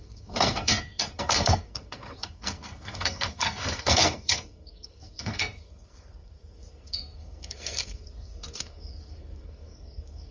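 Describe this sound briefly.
Old rusty metal parts clanking and clinking against each other as they are picked up and handled, over a low steady hum.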